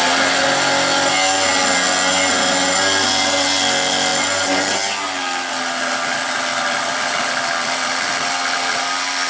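Makita jigsaw running steadily as its blade saws through a metal angle clamped in a vise. The motor starts up suddenly, its tone shifts slightly about halfway, and it cuts off near the end as the cut is completed.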